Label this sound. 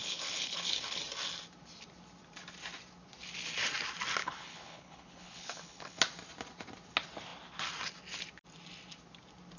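sand painting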